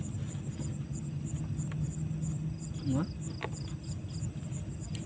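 Night insects chirping steadily: a high, evenly repeating chirp about two to three times a second, with a second, lower pulsed trill alongside.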